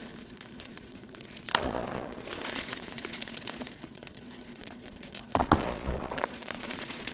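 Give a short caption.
Crushed gym chalk, partly dyed, squeezed and crumbled by hand into a gritty mass.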